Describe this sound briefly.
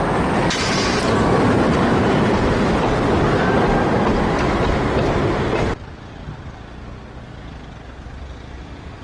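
City street traffic: vehicles passing close by in a loud, steady wash of road noise.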